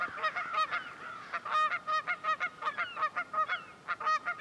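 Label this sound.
goose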